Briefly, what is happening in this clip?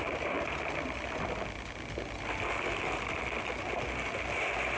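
Plastic packaging rustling and crinkling as a tote bag is unwrapped by hand, on and off.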